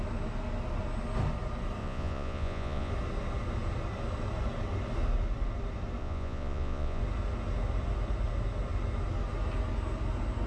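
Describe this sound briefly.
Steady low rumble of a diesel limited-express railcar running along the line, heard from inside its toilet compartment.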